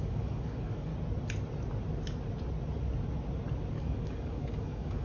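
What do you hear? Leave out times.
A person chewing food close to the microphone, with a handful of sharp, scattered wet mouth clicks over a steady low background rumble.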